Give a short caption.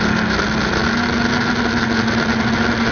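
Eachine Wizard X220 quadcopter's four brushless motors and propellers whining in flight, heard close from the onboard camera, with a steady hiss alongside. The pitch rises and falls with the throttle.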